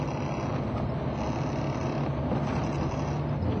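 Moskvitch Aleko's engine running steadily under way, heard from inside the cabin with road and wind noise; the engine note shifts slightly near the end.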